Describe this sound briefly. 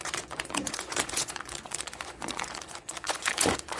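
Gingerbread biscuit packaging being handled and opened close to the microphone: crinkling and rustling in irregular spells with short pauses and a few sharp crackles.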